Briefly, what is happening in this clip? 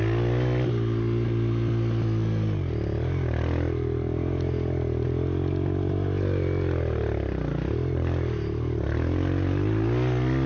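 Off-road motorcycle engine under hard riding.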